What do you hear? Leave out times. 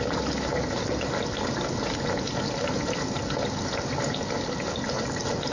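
Slices of bread deep-frying in oil in an electric deep fryer: a faint, steady sizzle with scattered tiny pops as the bread starts to bubble.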